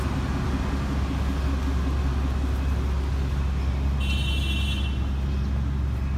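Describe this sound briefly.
Steady low drone of a standing passenger train's diesel engine idling.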